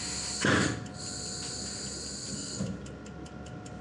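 Pressure test rig being raised in pressure to calibrate a circular chart recorder: two short, sharp hisses near the start, a steady hiss, then a quick, even run of clicks near the end.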